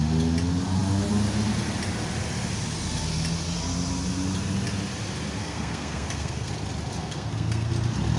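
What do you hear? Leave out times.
Street traffic: cars pulling away and passing, with engine notes rising and falling.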